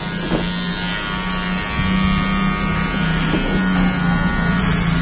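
Enchen Hummingbird cordless hair clipper running with a steady electric buzz while cutting hair at the side of the head, a little louder from about two seconds in.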